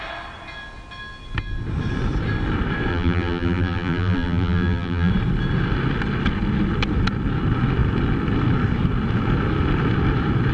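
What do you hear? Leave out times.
O-gauge model train running on its track.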